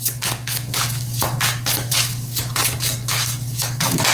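A deck of oracle cards being shuffled by hand: a quick, irregular run of soft card clicks and slaps, over a steady low hum.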